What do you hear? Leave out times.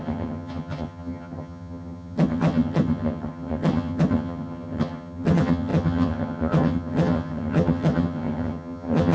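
Aerial firework shells bursting overhead: a long string of sharp bangs, each with an echoing tail, some single and some in quick clusters.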